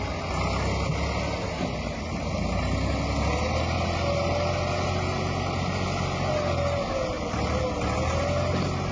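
Massey Ferguson 260 tractor's three-cylinder diesel engine running steadily under load as it pulls a heavily loaded soil trolley, with a short dip near the end.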